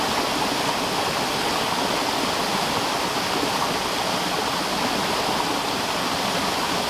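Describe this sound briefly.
Waterfall cascading over boulders into a rocky stream: a steady, loud rush of falling and splashing water.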